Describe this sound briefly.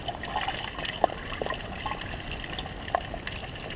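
Underwater sound picked up by a submerged camera in the sea: faint bubbling with scattered small clicks and crackles over a steady high hiss.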